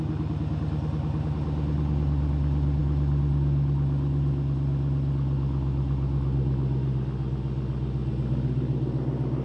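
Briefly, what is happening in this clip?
Supercharged 6.2-litre Hemi V8 of a 2015 Dodge Challenger Hellcat idling steadily, heard at the rear exhaust tips, just after being started by remote.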